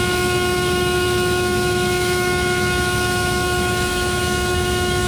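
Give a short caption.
Jet air starter unit running at its jet-start setting, feeding bleed air through its hoses to the 777-300ER.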